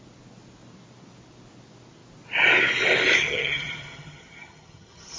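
A woman's audible breath of exertion: a forceful, breathy exhale lasting about a second and a half, starting about two seconds in, then a shorter, higher-pitched breath near the end, as she works through bicycle crunches.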